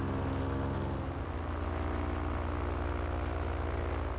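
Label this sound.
paramotor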